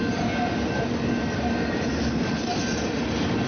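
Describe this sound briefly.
Double-stack intermodal well cars rolling steadily past with continuous wheel-on-rail rumble and clatter.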